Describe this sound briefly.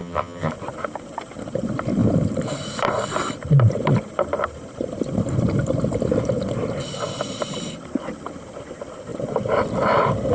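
Scuba diver breathing underwater through a regulator.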